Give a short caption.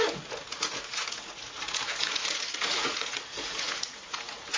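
A zipper on a padded fabric tripod bag being pulled open, with rustling of the bag's fabric and crinkling of the plastic wrapping around the tripod as it is handled.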